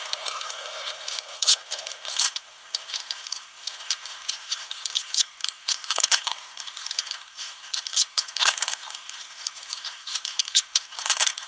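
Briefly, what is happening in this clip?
Paper sheets being torn out of a spiral-bound notebook and their side strips ripped off: irregular crisp tearing, crackling and rustling of paper.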